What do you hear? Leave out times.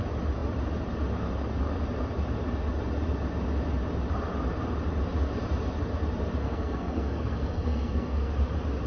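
Steady low rumble and fan hiss inside the cab of a 2021 Nissan Titan pickup with the truck running and its climate fan blowing.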